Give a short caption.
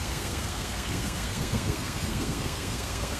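Heavy downpour of rain falling steadily.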